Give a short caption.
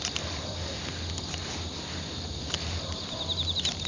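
A steady chorus of chirping insects with short trills, under scattered sharp clicks and snips from kitchen scissors and metal tongs cutting tripe and greens over the pan.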